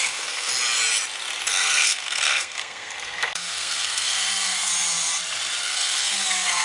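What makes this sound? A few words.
angle grinder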